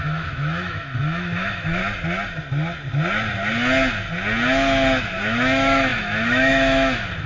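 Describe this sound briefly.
Polaris Pro-RMK snowmobile's two-stroke engine revving up and down as the throttle is worked.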